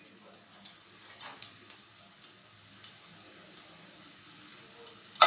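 Pancake roll shallow-frying in hot vegetable oil in a karahi: a faint steady sizzle with scattered spitting pops, then a loud clack near the end as a spatula knocks against the pan.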